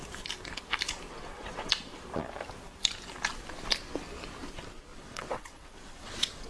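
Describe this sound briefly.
Close-miked eating: a person biting into and chewing sauce-covered braised food, with many short, sharp wet mouth clicks and smacks running on without pause.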